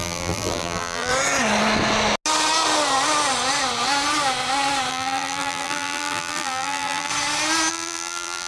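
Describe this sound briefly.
Nitro RC snowmobile's small glow engine running at high revs, its pitch wavering up and down with the throttle.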